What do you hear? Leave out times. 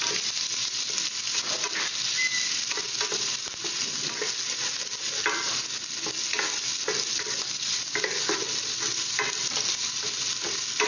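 Diced shrimp sautéing in hot oil with garlic and onion in a nonstick pan: a steady loud sizzle.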